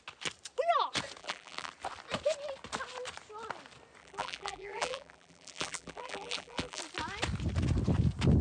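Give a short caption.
Footsteps on a rocky dirt trail, a steady run of scuffs and steps, with voices calling between them.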